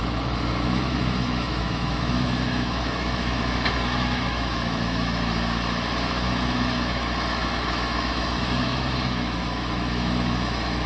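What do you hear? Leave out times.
Caterpillar 320D hydraulic excavator's diesel engine running steadily while the machine works, its pitch shifting slightly up and down.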